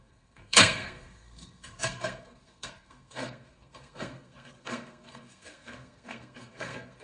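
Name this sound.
tin snips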